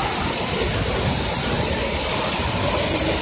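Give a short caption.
Waterfall: water pouring over a wide stepped rock ledge into a pool, a steady rushing noise that holds evenly.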